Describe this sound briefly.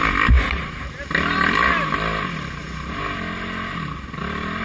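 Off-road motorcycle engine revving up and down on a rough trail.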